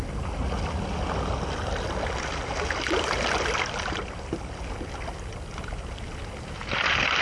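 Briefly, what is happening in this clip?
Riverside foreshore ambience: a steady low rumble of wind on the microphone over faint water sounds.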